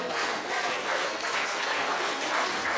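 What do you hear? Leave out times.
Loud, steady, crackly noise of the applause kind, with no clear voice in it.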